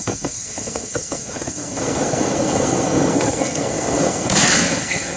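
A gymnast's bare feet tapping lightly on a balance beam, then one loud thud a little before four and a half seconds in as she lands her dismount on the mat.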